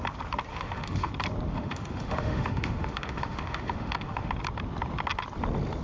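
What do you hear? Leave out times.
Wind rumbling on the microphone of a camera riding on a moving mountain bike, with a dense run of irregular clicks and rattles from the bike shaking over a bumpy dirt trail.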